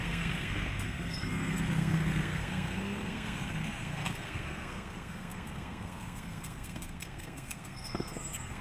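Street traffic noise with a nearby motor vehicle engine running, a low hum that swells about one and a half seconds in and then eases off. A few faint clicks sound over it.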